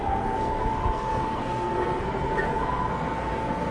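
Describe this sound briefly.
JR East 209 series 500-subseries electric train heard from inside the car, accelerating: the inverter-driven traction motors whine in several rising tones over a steady running rumble, with the air conditioning running.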